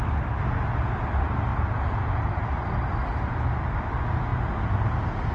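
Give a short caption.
Steady rumble of road traffic, with no single event standing out.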